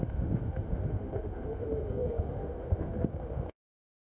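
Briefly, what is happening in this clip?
Low rumbling water noise picked up by a camera held underwater in a shrimp pond.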